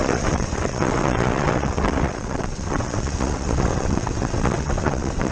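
Wind buffeting the microphone over a Honda Africa Twin's parallel-twin engine running as it rides a dirt track, with frequent small knocks throughout.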